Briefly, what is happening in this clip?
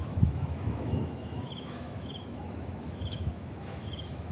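Crickets chirping at night.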